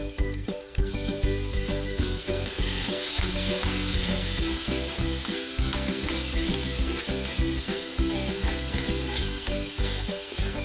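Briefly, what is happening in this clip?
Garlic, onion and tomato sizzling in hot oil in a metal wok, stirred with a metal spatula that scrapes and clinks against the pan.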